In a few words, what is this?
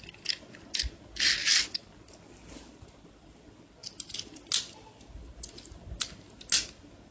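spinning top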